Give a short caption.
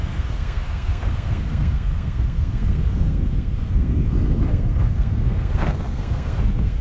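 Wind rumbling on the microphone of a skier moving downhill.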